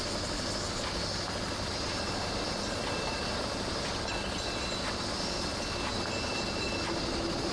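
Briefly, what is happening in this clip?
Steady low rumble of background ambience.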